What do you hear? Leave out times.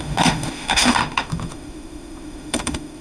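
Typing on a laptop keyboard in short bursts.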